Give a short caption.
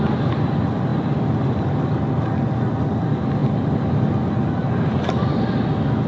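Truck driving along a motorway: steady engine and road rumble with a faint steady whine, and a few sharp clicks spread through it.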